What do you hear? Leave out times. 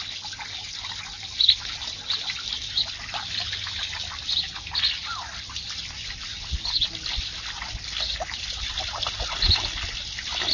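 Water trickling steadily into a garden pond.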